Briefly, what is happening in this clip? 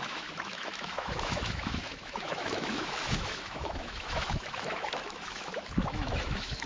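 Kayak paddle strokes splashing through the water, loud and rough with low rumbling swells.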